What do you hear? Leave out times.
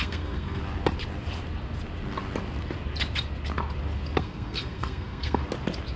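Tennis rally on a hard court.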